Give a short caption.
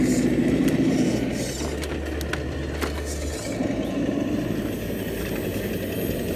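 Radio-controlled scale crawler truck running, its small electric motor and gearbox whining and wavering in pitch as it crawls over logs.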